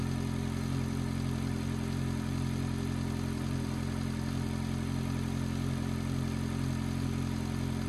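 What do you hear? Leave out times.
Ferrari F430's 4.3-litre V8 idling steadily after a cold start.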